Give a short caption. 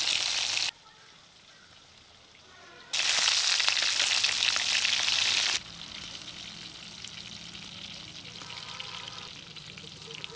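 Whole climbing perch fish frying in hot oil in a pan, a dense steady sizzle and crackle, with spatula stirring.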